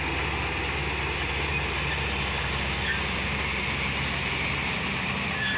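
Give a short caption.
Shantui SD16 crawler bulldozer's diesel engine running steadily under load while it pushes dirt and gravel, with short high squeaks and clanks from its steel tracks throughout.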